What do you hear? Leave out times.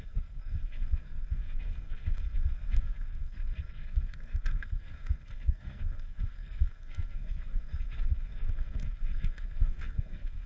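Mountain bike rolling over sandstone slickrock, heard from a camera on the rider: a steady low rumble of tyres and wind on the microphone, with many small clicks and rattles from the bike.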